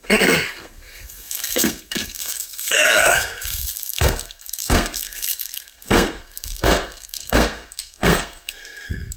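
Knocking and prodding at a wood plank ceiling to find a weak spot: some scraping at first, then a run of about six sharp knocks, spaced a little under a second apart. The ceiling doesn't give; it is tough.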